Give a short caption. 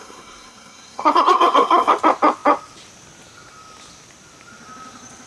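Grey peacock-pheasant calling.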